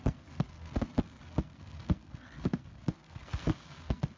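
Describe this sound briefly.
Fireworks going off.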